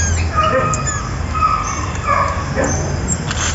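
Small monkeys (soim) calling, with many short high chirps and whistles overlapping in quick succession.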